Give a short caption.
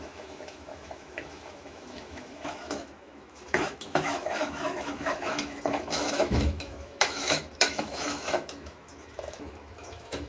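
A steel ladle clinking and scraping against a metal cooking pot while masala is stirred. It comes in two spells of clatter with a quieter stretch between.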